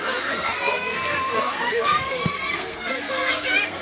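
Many children's voices overlapping, shouting and calling out at once.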